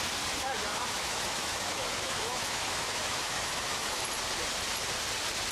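Fountain water jets splashing in a steady rushing noise, with faint voices under it.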